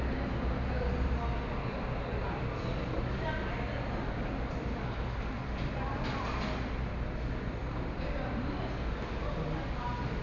Yilan Station, Taiwan - In the station hall
In the station hall, Japanese tourists sound, Stations broadcast audio messages, Train traveling through the platform, Binaural recordings, Zoom H4n+ Soundman OKM II
Yilan City, Yilan County, Taiwan, 5 November 2013